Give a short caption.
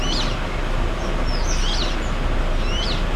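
Aviary birds chirping.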